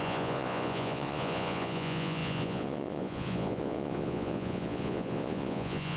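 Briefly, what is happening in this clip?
FPV quadcopter's motors and propellers buzzing, heard from the onboard camera, the pitch shifting as the throttle changes.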